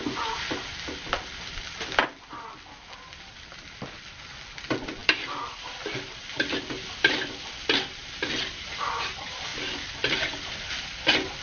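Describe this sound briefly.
Fried rice sizzling in a large aluminium wok while a metal spatula stirs it, scraping and tapping against the pan many times over a steady frying hiss.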